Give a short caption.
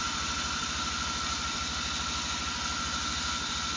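Sawmill's engine running steadily with a fast, even low throb and a steady high whine, the saw running free without cutting wood.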